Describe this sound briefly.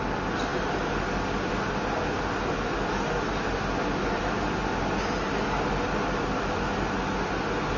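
River tour boat's engine running with a steady drone, heard from on board.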